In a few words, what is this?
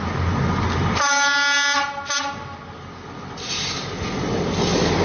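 railbus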